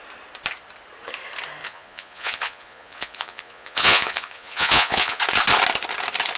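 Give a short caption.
Plastic wrapping and card packaging rustling as a notebook is taken out of its sleeve.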